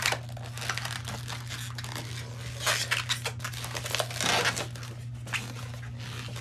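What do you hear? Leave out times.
An inflated latex modelling balloon rubbing and creaking under the hands as it is twisted into small bubbles, in irregular bursts.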